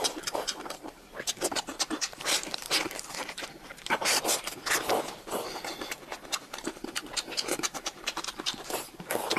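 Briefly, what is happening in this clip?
Close-miked eating sounds.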